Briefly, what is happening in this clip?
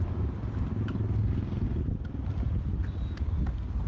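Wind buffeting the microphone as a low, uneven rumble.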